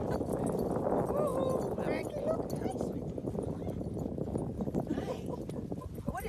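Wind rumbling on a phone microphone outdoors, with irregular footsteps on dry grass and faint voices of people talking.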